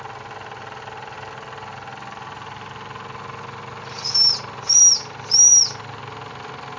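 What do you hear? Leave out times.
A pair of Jensen #35 electrically heated toy steam engines running steadily under steam.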